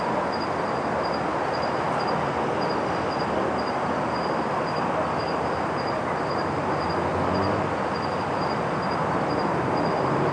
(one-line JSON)
{"title": "Azuay, Ecuador - Chauyabamba Night Ambiance", "date": "2015-11-04 20:29:00", "description": "Left my recorder out on the patio one night. this is the best 25min out of about an hour of recording time.", "latitude": "-2.86", "longitude": "-78.91", "altitude": "2415", "timezone": "America/Guayaquil"}